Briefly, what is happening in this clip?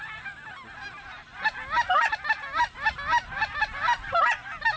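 Large flock of geese calling overhead, many overlapping honks and yelps at once.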